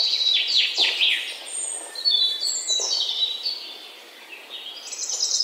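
Birds chirping and singing faintly: a string of quick downward-sweeping calls and a thin held whistle, over a soft hiss.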